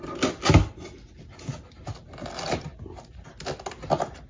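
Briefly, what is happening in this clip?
Cardboard box being opened by hand: packing tape tearing and cardboard flaps scraping and rubbing in irregular short bursts.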